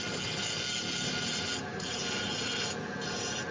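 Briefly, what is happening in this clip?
Tools rasping and scraping on a cast-iron engine block.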